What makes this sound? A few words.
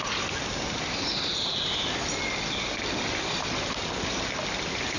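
twigs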